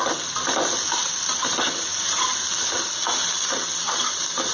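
Soaked soya chunks sizzling as they fry in hot oil in a metal pan, with a steady high hiss, while a spatula scrapes and taps the pan now and then as they are stirred.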